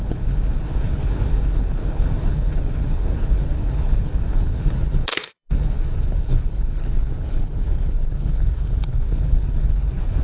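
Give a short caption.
Steady low rumble of a car driving on a snow-packed highway, heard from inside the cabin.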